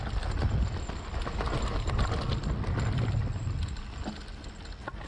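Hardtail e-mountain bike rolling fast down a dirt forest trail: wind rushing over the microphone, tyre rumble and rattling clicks from the frame and chain. It eases off about three and a half seconds in, leaving a few separate ticks.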